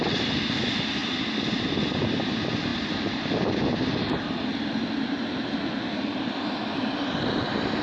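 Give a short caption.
Boeing 777-300ER's two GE90-115B turbofans running at taxi power as the jet taxis past: a steady jet rush with a high whine from the fans.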